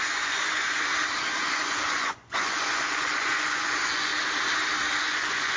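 Power drill running steadily, its bit grinding into a thick glass bottle inside a clay dam of water. The sound breaks off for a split second about two seconds in, then carries on.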